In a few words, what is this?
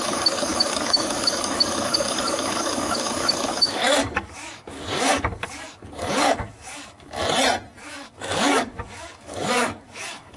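drain snake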